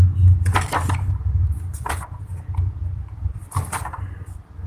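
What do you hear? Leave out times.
Pages of a paperback textbook being turned by hand: a run of brief, irregular paper flaps and rustles as the leaves are flipped over.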